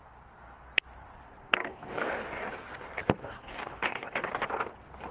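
Paper packing and cardboard box rustling and crinkling as the box is unpacked by hand, with sharp clicks about a half and one and a half seconds in and another a little past the middle.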